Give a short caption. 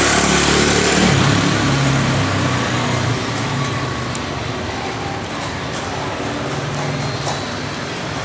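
Street traffic with engines running.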